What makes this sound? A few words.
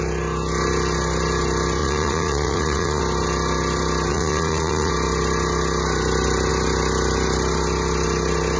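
small engine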